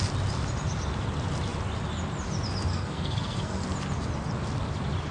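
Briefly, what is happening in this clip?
Outdoor park ambience: several birds chirping and trilling in short high calls over a steady low rumble.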